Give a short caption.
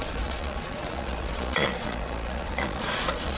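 Kitchen clatter of cookware being handled.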